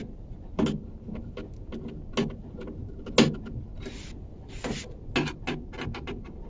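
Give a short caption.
Hand work on a printer chassis, with a screwdriver and metal and plastic parts handled as they are fitted back in. Scattered clicks and light knocks come at irregular times.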